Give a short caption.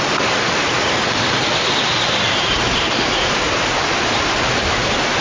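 Steady outdoor forest ambience, an even hiss.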